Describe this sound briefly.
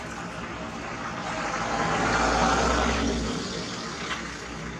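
Motor vehicles passing.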